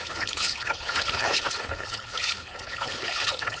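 Kayak paddle strokes: the blade dipping and splashing, with water trickling and lapping against the hull. A steady low rumble of wind on the microphone runs underneath.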